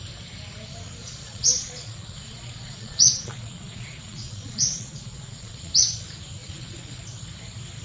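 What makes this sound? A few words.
bird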